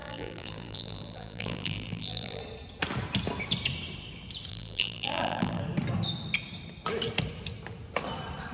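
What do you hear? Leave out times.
Badminton rally on an indoor wooden court: rackets strike the shuttlecock again and again with sharp hits, and shoes squeak and thud on the floor, all echoing in the large hall. Players' voices are heard now and then.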